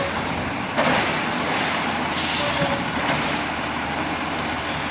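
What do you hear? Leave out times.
Automated side-loader garbage truck's diesel engine running steadily, with short hisses of air released several times.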